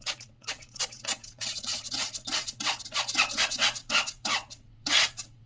Sound effects > Human sounds and actions
Spraying Cleaner
Spray bottle cleaner being sprayed recorded on my phone microphone the OnePlus 12R
Spray, spray-bottle, cleaner